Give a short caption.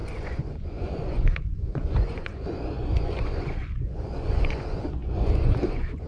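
Conventional jigging reel being cranked as line is wound in, over steady wind and sea noise.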